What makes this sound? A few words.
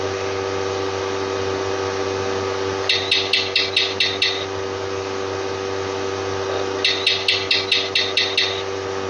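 lizard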